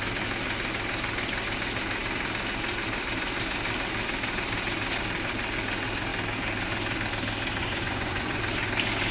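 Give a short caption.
Tractor engine running steadily as it drives a multi-crop grain cleaner, with the cleaner's elevator, fan and shaking sieves rattling and whirring as grain runs through.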